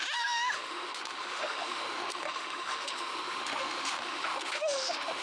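A baby slapping the pool water with his hands: a run of small, irregular splashes.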